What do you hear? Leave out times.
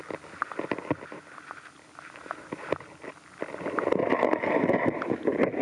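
Handling noise from an underwater camera housing being lowered on a line through a hole in sea ice: irregular clicks and knocks.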